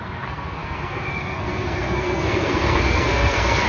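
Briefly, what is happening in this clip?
An electric-locomotive-hauled intercity train passes at speed.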